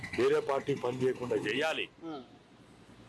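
A man talking in Telugu, breaking off into a short pause about two seconds in.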